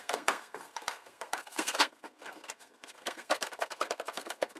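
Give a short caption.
Plastic Bushwacker Trail Armor rocker panel cover being slid and pressed into place by hand against a pickup's rocker.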